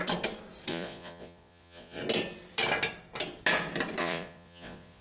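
A steel breaker bar clinking, knocking and scraping against an Exmark mower's belt deck and pulleys as it is worked around the tensioner, a string of sharp metal clicks with the loudest knock about three and a half seconds in.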